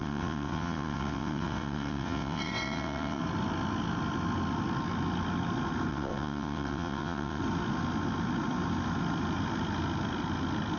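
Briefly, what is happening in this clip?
Tractor-driven wheat thresher running steadily while threshing wheat sheaves. The threshing drum makes a dense, even mechanical din, with the Fiat 480 tractor's diesel engine running under load beneath it.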